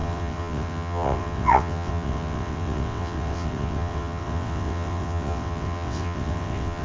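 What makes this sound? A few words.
puppy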